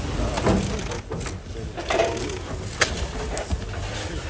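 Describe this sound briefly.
Small quadcopter drone's propellers whining as it is hand-launched.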